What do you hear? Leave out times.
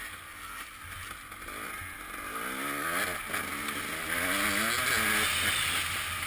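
KTM dirt bike engine revving up and down as the bike is ridden hard along a twisting trail, heard from a helmet camera over a steady rush of noise.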